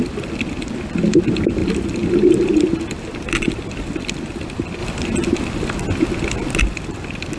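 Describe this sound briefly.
Underwater reef ambience picked up by a submerged camera: a steady low hum and hiss, dotted with scattered sharp clicks.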